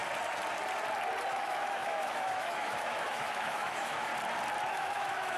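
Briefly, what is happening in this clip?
Large football stadium crowd applauding and cheering steadily throughout, with many voices singing together in a drawn-out chant.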